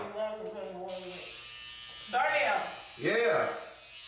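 Electric hair clippers running with a steady buzz during a haircut, with voices breaking in over them at the start and about two and three seconds in.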